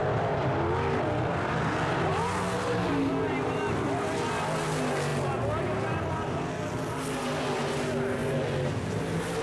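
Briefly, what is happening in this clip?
Several dirt-track modified race cars' engines running hard together, their pitches rising and falling continuously as the cars go around the oval.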